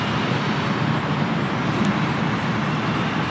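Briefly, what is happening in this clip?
Steady outdoor background noise with no distinct events.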